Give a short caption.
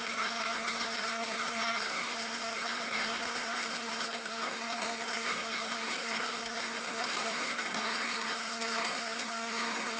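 Stick (arc) welding.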